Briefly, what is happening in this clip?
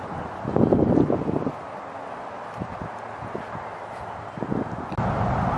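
Footsteps and handling knocks from walking with a handheld camera, with wind on the microphone.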